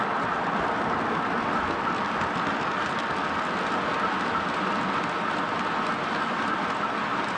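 Model train running on a layout: a steady whirr with faint clicking from the wheels over the track.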